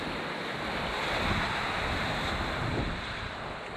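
Wind buffeting the microphone over the wash of surf breaking on a rocky shore, a steady rushing noise that swells slightly in the middle.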